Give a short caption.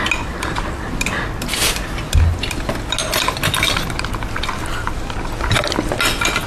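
Chopsticks clinking and scraping against a glass bowl while stirring a chili-oil dipping sauce, in irregular light taps and clicks.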